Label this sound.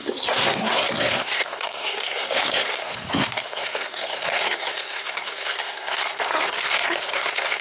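palm leaves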